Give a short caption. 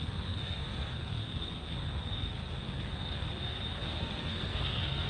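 Insects droning outdoors.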